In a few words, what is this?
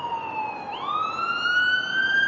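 ambulance siren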